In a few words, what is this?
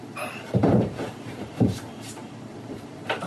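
tool handling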